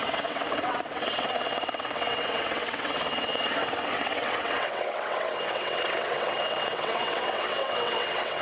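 Eurocopter EC135 helicopter hovering, its rotor and turbines running steadily with a high whine. About four and a half seconds in, the low rotor sound drops away.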